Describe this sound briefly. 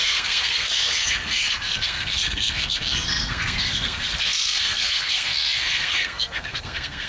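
A large flock of black-headed gulls calling all at once, an unbroken chorus of short, harsh squawks overlapping one another.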